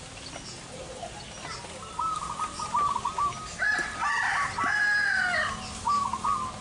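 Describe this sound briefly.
Zebra doves cooing in runs of short, quickly repeated trilled notes.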